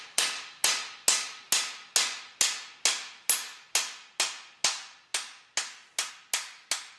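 Hammer blows on a cam bearing driver, knocking the front cam bearing out of a Willys F-head 134 engine block: about twenty evenly spaced, ringing metal strikes, a little over two a second, then a few quicker, lighter taps near the end.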